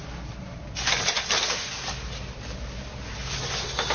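Plastic shower curtain rustling and scraping as it is pulled aside by hand, in two spells: about a second in, and again near the end.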